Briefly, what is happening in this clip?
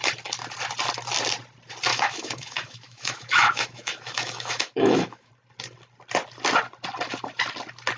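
Packaging being handled and unwrapped: irregular bursts of rustling and crinkling with small clicks, over a steady low hum.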